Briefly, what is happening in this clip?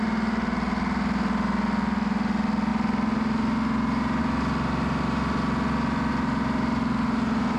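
Detroit Diesel 12V71TT V12 two-stroke diesel engine running steadily.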